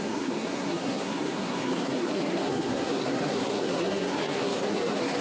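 Ocean surf breaking and washing up the beach: a steady rush that slowly grows louder.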